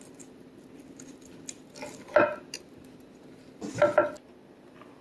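Knife and fork clinking and scraping on a ceramic dinner plate while cutting chicken: one sharp ringing clink about two seconds in, then two more close together about four seconds in, over a faint low hum.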